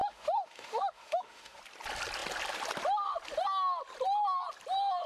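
Water splashing in a shallow stream as a boy thrashes about grabbing a fish by hand, with two bursts of splashing: one at the start and a longer one about two seconds in. Throughout, a voice calls out in short, repeated, rising-and-falling syllables.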